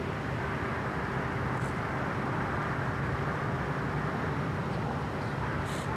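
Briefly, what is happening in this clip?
Steady low hum of idling vehicle engines with street noise, a faint constant tone running under it.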